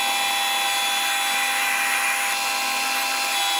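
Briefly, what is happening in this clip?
Metal lathe running and turning a bar of round stock, a steady whine over the noise of the cut.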